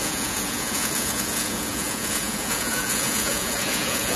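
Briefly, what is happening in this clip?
Automatic arc welding machine welding the seam of a stainless steel water heater tank, the arc giving a steady, even hiss with a faint hum underneath.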